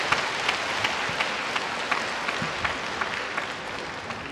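Spectators applauding between rallies of a table tennis match. The clapping is loudest at the start and fades away.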